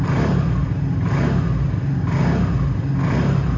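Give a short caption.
Yamaha Majesty 155S scooter's single-cylinder engine running through an aftermarket MACMRD muffler, idling between repeated throttle blips.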